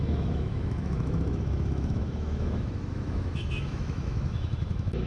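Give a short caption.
TVS Apache motorcycle engine running with a steady low rumble of engine and wind as it rides through traffic.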